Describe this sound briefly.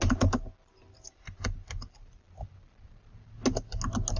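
Typing on a computer keyboard: quick runs of key clicks in bursts.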